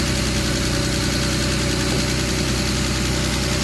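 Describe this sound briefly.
2008 Land Rover LR2's 3.2-litre straight-six idling steadily with the air conditioning on, heard from the open engine bay.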